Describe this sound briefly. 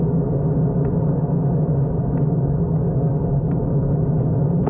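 Steady low wind and road rumble on the microphone of a camera riding on a moving bike.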